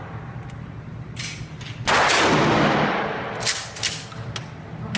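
A single gunshot about two seconds in, with a long echoing tail in an indoor shooting range, followed by a few light sharp clicks of the gun being handled.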